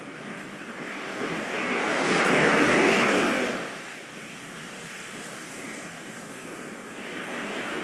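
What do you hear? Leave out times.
Ocean surf.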